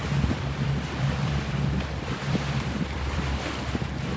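Wind buffeting the microphone over lapping lake water, with a low hum that comes and goes underneath.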